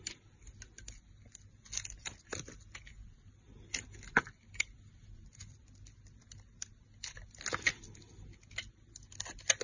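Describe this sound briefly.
A snap-off utility knife blade cutting and shaving a bar of soap: irregular crisp scrapes and crackles as slices and chunks break away, with a louder run of cuts late on.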